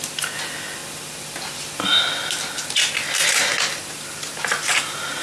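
Light clicks and taps from fingers and a pen-like pick-up tool working a plastic sheet of adhesive heart gems, lifting one off and setting it onto a paper card. The clicks come in small clusters, busiest about three to three and a half seconds in.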